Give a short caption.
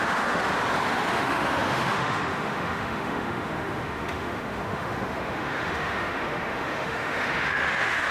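Road traffic on a city street: about four vehicles pass in turn, each rising and fading away.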